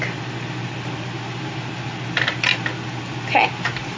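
A few light clicks and small rattles from handling makeup items, with one louder short sound about three and a half seconds in, over a steady low room hum.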